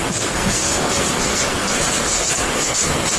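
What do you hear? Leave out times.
Marker pen writing on a whiteboard.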